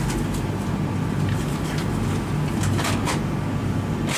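Sheets of paper being handled and rustled, in a few short bursts with a louder rustle near the end, over a steady low hum.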